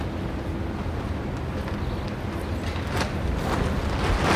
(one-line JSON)
{"title": "Akademie der Wissenschaften, Mitte, Berlin, Deutschland - Rooftop of Akademie der Wissenschaften, Berlin - tarp flapping in the wind", "date": "2012-04-27 15:35:00", "description": "Rooftop of Akademie der Wissenschaften, Berlin - tarp flapping in the wind. [I used the Hi-MD-recorder Sony MZ-NH900 with external microphone Beyerdynamic MCE 82]", "latitude": "52.51", "longitude": "13.39", "altitude": "43", "timezone": "Europe/Berlin"}